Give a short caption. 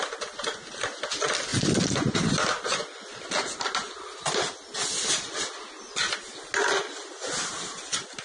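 Cardboard box and packaging being handled and unpacked.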